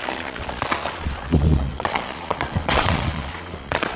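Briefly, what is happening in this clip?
Fireworks going off: a string of sharp cracks and bangs.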